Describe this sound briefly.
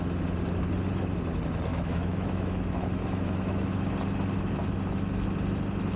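A 1999 Ford F-250 pickup's engine running steadily as the truck drives up a gravel road, with road and wind noise.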